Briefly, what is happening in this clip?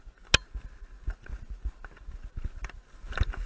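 Mountain bike rattling and knocking over a rough dirt trail on a descent.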